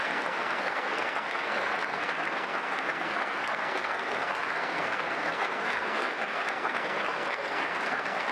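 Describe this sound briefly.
A large audience applauding steadily for a long stretch.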